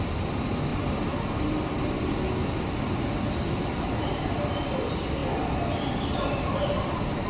Panorâmico de Monsanto, Lisboa, Portugal - Panorâmico de Monsanto ruin #WLD2016 Monsanto Soundwalk listening posts 3to5 pt2
#WLD2016
Part 2
16 July